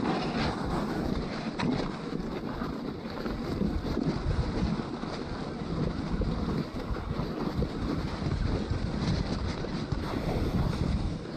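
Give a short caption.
Electric mountain bike ridden over a snowy trail: a continuous rumble of plus-size tyres rolling through snow and wind buffeting the microphone. Sharp knocks and rattles of the bike come over bumps.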